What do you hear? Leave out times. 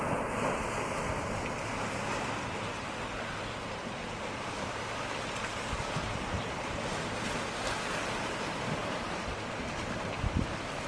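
Sea washing over a rocky shore.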